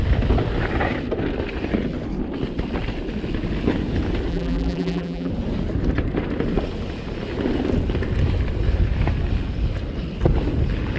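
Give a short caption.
Mountain bike running fast down a dirt singletrack: wind buffeting the action camera's microphone over a steady rumble of tyres on dirt. Scattered clicks and knocks come from the bike rattling over bumps.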